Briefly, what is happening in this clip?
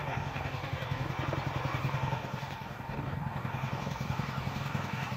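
Small vacuum pump running steadily with a fast, even pulsing beat, pulling a milky oil-and-water emulsion out of a marine V8's crankcase through a hose into a glass jar.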